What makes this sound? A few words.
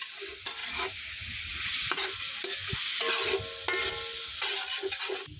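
frying food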